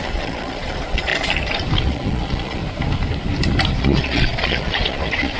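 Mountain bike rolling over a rutted dirt trail: a steady low rumble with scattered rattles and clicks from the bike, and a brief falling squeak about three and a half seconds in.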